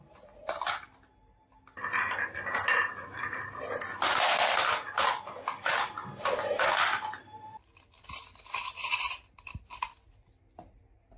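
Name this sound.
marbles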